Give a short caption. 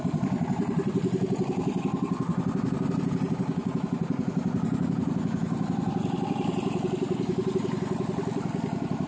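Small engine of a motorized wooden boat (motor bangka) running steadily at cruising throttle, with a fast, even firing beat.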